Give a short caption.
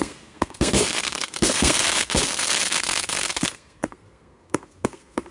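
A 136-shot 'Wonderful World' firework cake firing shot after shot.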